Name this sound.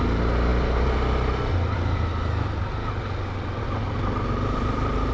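motorcycle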